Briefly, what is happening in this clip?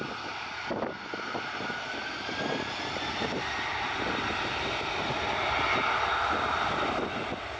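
Twin jet engines of a Boeing 767-300 rolling along the runway, a loud steady roar with a high whine on top.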